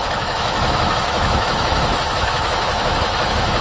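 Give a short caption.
Cummins ISM 10.8-litre six-cylinder diesel engine of a 2006 International 7600 dump truck idling steadily.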